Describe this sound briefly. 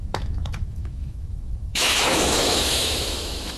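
Air rushing out of an inflatable cabin tent's opened valve: a sudden loud hiss that slowly fades as the tent deflates. A few faint clicks and rustles come before it.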